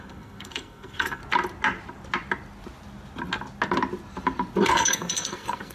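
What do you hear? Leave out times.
Steel gears of a 1953 Dodge three-speed manual transmission clinking against each other and the gearbox case as they are shifted and slid by hand on the shaft. Irregular metallic clinks, some ringing briefly.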